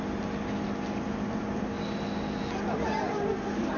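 A steady low mechanical hum, with a sharp click just after the start and faint voices near the end.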